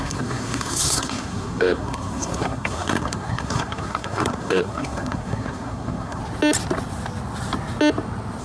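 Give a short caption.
Metal detector giving four short target beeps as its search coil is swept over grass.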